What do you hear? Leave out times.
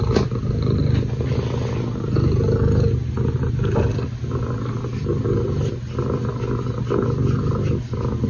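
Domestic cat purring steadily and faintly while being scratched on the head.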